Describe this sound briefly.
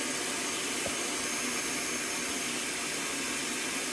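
Bosch GTS 18V-216 cordless table saw running at full speed with a steady whine.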